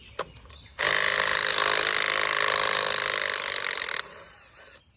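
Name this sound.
impact driver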